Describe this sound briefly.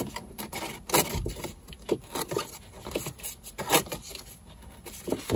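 Paper and craft materials being handled on a work table: irregular light rustles, taps and scrapes.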